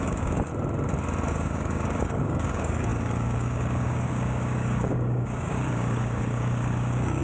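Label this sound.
motorcycle engine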